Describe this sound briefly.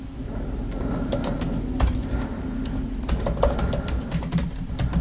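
Typing on a computer keyboard: a fast, irregular run of faint keystrokes.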